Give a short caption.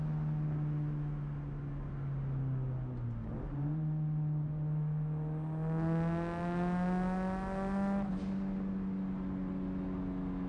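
Nissan S13's big-turbo SR20DET four-cylinder, heard from inside the cabin under way. Its pitch climbs through two pulls with short dips at the gear changes, and each pull carries a rushing turbo hiss.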